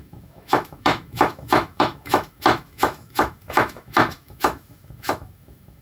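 Knife slicing a cucumber on a cutting board: a steady run of chops, about three a second, that stops about a second before the end.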